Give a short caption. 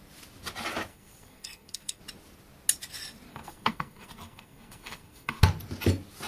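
Titanium saw-frame parts handled by hand: a turned metal sleeve slid on the bar and the pieces fitted together, with light metal-on-metal clicks, scrapes and knocks.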